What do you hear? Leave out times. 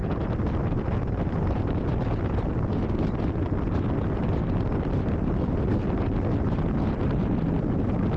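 Wind rushing over the microphone of a camera on a moving Yamaha V Star 1300 cruiser, with the motorcycle's V-twin engine and road noise running underneath. The rush grows gradually louder.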